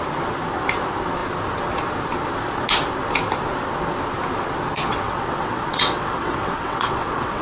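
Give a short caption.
Scattered sharp clicks, about ten at uneven intervals, from a small plastic remote-control casing and a pair of pliers being handled and worked on a table, over a faint steady hiss.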